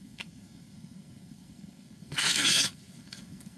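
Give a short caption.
A plastic CD jewel case and its paper booklet being handled.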